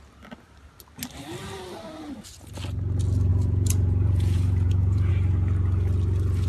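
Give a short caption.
Metal climbing hardware and rope clicking and rustling as a lanyard adjuster is worked by hand.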